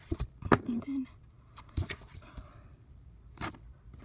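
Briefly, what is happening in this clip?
Washi tape being pulled off the roll, torn and pressed down onto paper planner pages, with paper rustling and scattered sharp taps and clicks of tape and ruler handling on the desk.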